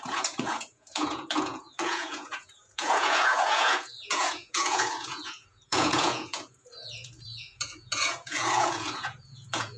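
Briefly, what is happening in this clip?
A steel spoon scraping and stirring a thick semolina and palm-jaggery mixture in a stainless steel kadai, in a run of short, irregular strokes with brief pauses.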